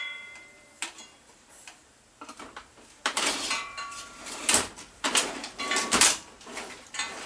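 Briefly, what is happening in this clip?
Small loose metal hardware clinking and clattering as it is rummaged through, with knocks from steel storage drawers. The clatter comes in repeated bursts of sharp clicks, some of them ringing briefly.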